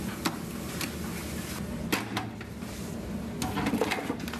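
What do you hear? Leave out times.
Kitchen handling noises: scattered knocks and clatters as napa cabbage is lifted from a plastic basket into a metal basin, over a steady low hum.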